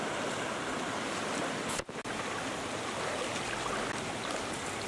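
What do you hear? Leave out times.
Shallow rocky stream running, a steady rush of water over stones.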